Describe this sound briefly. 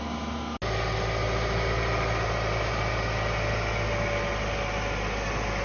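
John Deere compact utility tractor's diesel engine running steadily as the tractor drives with a loaded front-loader bucket, a whine over the engine hum drifting slightly up and down in pitch.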